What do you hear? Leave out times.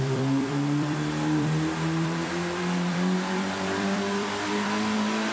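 Turbocharged Honda H23A1 2.3-litre four-cylinder, with a T3 Super 60 turbo at about 6 psi, making a wide-open-throttle pull on a chassis dyno.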